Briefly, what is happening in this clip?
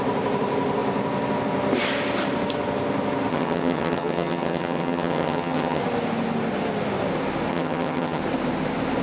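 Cabin sound of a 2011 Gillig Advantage transit bus under way, its Cummins ISL9 inline-six diesel and Allison B400R automatic transmission whining. The pitch climbs through upshifts as the bus pulls away, holds steady while cruising.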